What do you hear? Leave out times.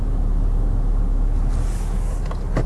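Car engine running steadily at low speed, heard from inside the car as a low rumble.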